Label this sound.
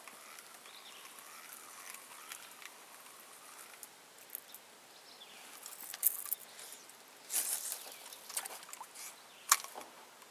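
water slapping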